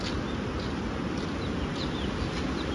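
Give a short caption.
Small birds giving short, high chirps several times over a steady outdoor hiss.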